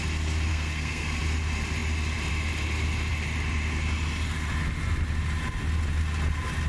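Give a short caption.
A 22 hp Predator V-twin engine driving a Mud-Skipper surface-drive mud motor, running steadily under way. It holds a low, even engine note with a steady high whine above it.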